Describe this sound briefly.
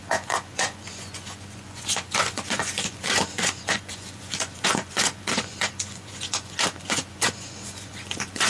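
A deck of divination cards being shuffled by hand and dealt out onto a wooden table: irregular clicks, taps and slaps of card stock.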